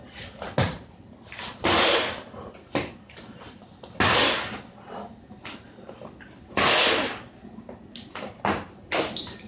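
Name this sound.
water bottle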